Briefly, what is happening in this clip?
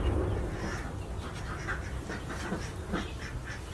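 Ducks quacking repeatedly in short, irregular calls over a steady low background hum.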